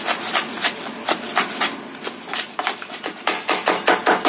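Kitchen knife chopping garlic on a wooden cutting board: a run of sharp knocks, about three or four a second, quickening in the last second and a half.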